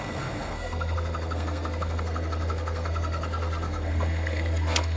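Bambu Lab P1P 3D printer running a high-speed print: stepper motors and fans humming. About a second in, the hum gets louder and a quick regular ticking comes in, and there is a single click near the end.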